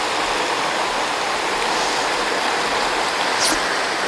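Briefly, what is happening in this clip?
A river running high after rain, its current rushing steadily over rocks and riffles.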